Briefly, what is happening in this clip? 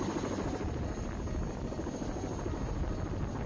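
Turbine tour helicopter running on the helipad close by: steady rotor noise with a thin, high turbine whine held over it.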